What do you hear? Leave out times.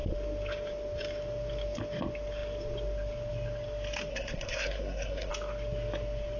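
A faint steady hum with a few soft clicks and knocks, the small sounds of food being handled in a kitchen.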